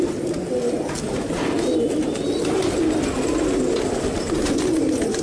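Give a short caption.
A flock of fancy pigeons cooing in a continuous, overlapping murmur, with occasional faint clicks.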